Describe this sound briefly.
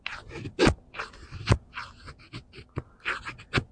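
Takumitak Solution D2-steel tanto fixed blade shaving thin curls off a stick to make a feather stick.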